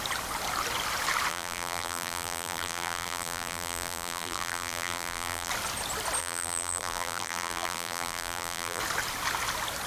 Anyksciai, Lithuania, listening to river Sventoji
Standing on a trail path and listening to river Sventoji
Utenos apskritis, Lietuva, 1 November, 16:45